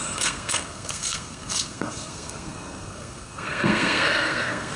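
A handful of faint, irregular clicks from the Meopta MeoStar R1 riflescope's capped elevation turret being turned by hand, each click a ¼-inch-per-100-yards step. Near the end comes a soft rustle of hands moving on the scope.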